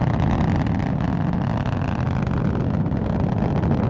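Delta IV Heavy rocket's three RS-68 engines at full thrust during ascent, heard from afar as a steady, noisy low rumble.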